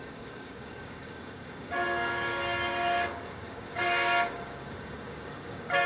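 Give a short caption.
Passenger train's multi-chime air horn sounding six blasts of mixed length.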